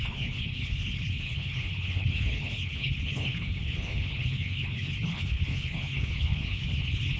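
Dense, steady peeping and chirping chorus of thousands of young broiler chickens packed in a poultry house, over a low steady hum from the house's ventilation fans.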